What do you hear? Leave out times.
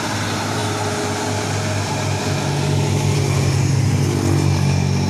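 Diesel engine of a heavy tanker truck labouring up a steep climb, growing steadily louder as the truck approaches and passes.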